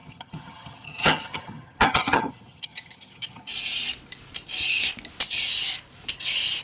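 A knife knocks a few times on a wooden chopping board. From about three and a half seconds in, a swivel vegetable peeler scrapes down a carrot in several quick strokes, with small clicks between them.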